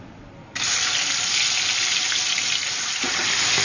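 Pieces of aar fish slid into hot oil in a kadai, starting a sudden, loud, steady sizzle about a second in: frying has begun.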